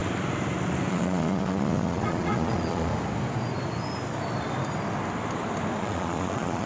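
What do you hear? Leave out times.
Road traffic close by: motorcycles and other motor vehicles running past over a steady rush of road noise.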